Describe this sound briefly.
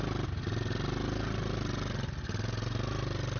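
Motorcycle engine of a homemade three-wheeled trike running as it is ridden over grass.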